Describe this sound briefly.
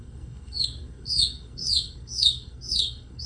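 Baby chick peeping.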